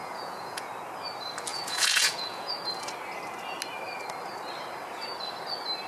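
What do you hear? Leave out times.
Night-time outdoor ambience: a steady background hiss with insects chirping in short, evenly repeated trills.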